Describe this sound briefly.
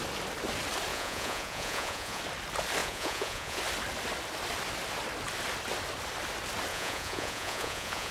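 Sea water rushing and splashing alongside a sailing ship under way: a steady rush broken by many small splashes, with wind.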